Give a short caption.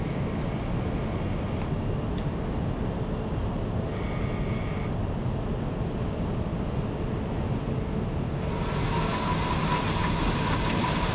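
Smoothie vending machine at work: a steady low mechanical hum throughout.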